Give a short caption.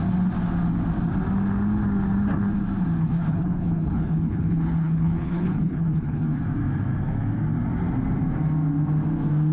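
Hornet-class race car's four-cylinder engine running hard during a race. Its pitch falls and rises several times.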